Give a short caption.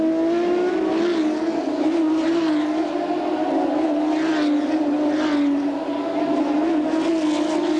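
BMW M1 Procar race cars' straight-six engines at racing speed, several cars at once, the pitch climbing repeatedly through each gear and dropping back at every upshift.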